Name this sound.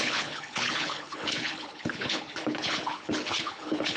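footsteps in water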